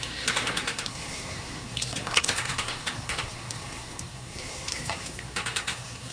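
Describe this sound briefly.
Broth-heavy stew sloshing and splashing as a plastic spoon stirs it in a cast-iron Dutch oven, with irregular small clicks and knocks of the spoon against the pot and its contents.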